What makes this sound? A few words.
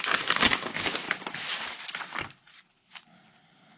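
pouring water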